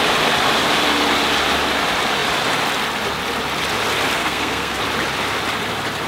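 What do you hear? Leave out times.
Evinrude E-Tech 75 hp two-stroke outboard running on a small fibreglass boat as it turns.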